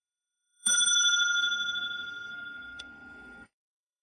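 A single bell chime struck once: a clear ringing tone that fades over about three seconds and is cut off abruptly, with a faint click just before it stops.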